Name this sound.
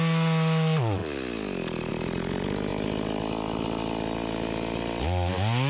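chainsaw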